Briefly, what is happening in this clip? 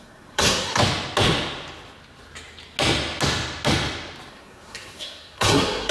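Repeated blows knocking a solid pine door stile down onto the glued rail tenons. They come in groups.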